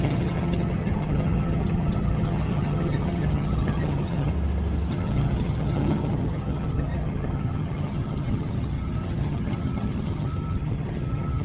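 Shantui DH17 bulldozer's diesel engine running steadily with a low, continuous drone that eases off slightly about halfway through.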